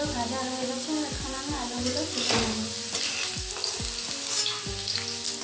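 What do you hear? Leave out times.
Potato pieces frying in hot mustard oil in a metal kadai: a steady sizzle, with a metal spatula scraping and turning them now and then.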